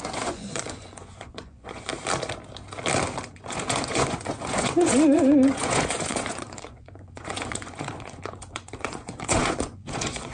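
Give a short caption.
Packaging crinkling and rustling in spells as a soft mail package is handled and opened.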